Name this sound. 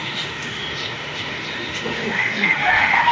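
rooster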